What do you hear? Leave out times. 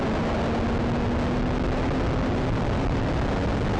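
Onboard sound of a motorcycle at speed on a race track: loud wind noise on the microphone, with the engine note underneath rising and falling with the revs through the corners and the straight.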